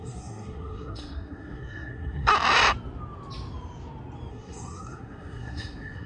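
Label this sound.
macaw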